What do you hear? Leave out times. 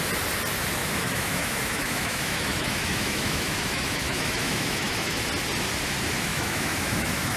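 A tall waterfall (about 72 m high) rushing: an unbroken, steady noise of falling water.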